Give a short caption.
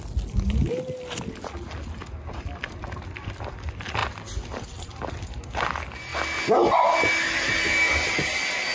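A dog barking.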